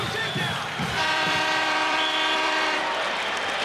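Arena time-keeper's horn sounding once for about two seconds as the match clock runs out, a steady buzz that signals the end of the wrestling match, over crowd noise.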